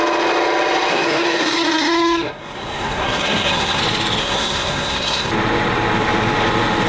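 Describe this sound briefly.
A gouge cutting manzanita burl on a running wood lathe, shavings peeling off with a steady scraping hiss.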